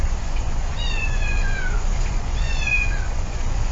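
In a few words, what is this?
cat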